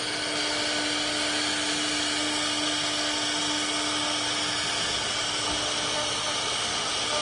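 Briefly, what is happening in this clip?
CNC router spindle running steadily while carving wood: a continuous whine over an even hiss of cutting.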